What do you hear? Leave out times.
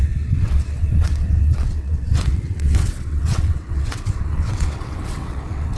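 Footsteps through dry leaf litter and twigs, heard as many irregular sharp clicks and snaps, over a steady low rumble on the handheld phone's microphone.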